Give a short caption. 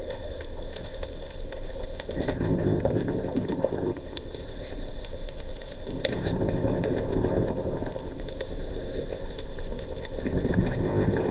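Scuba diver's regulator breathing underwater.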